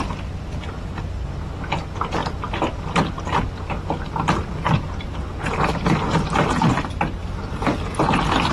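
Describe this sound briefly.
Modified Miele W1 toy washing machine on its rinse, its small drum turning with water sloshing and laundry tumbling inside. The sound is faint.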